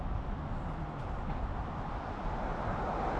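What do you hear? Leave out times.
Wind buffeting the microphone of a helmet-mounted action camera on a moving bicycle, a steady low rumble, mixed with the rushing of tyres on the tarmac path; the rushing swells and fades several times.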